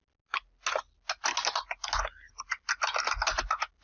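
Typing on a computer keyboard: a run of quick, irregular keystrokes in clusters, starting about half a second in.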